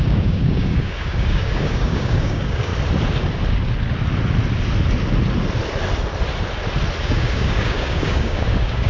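Wind buffeting the microphone: a steady rushing noise with a heavy, fluttering low rumble.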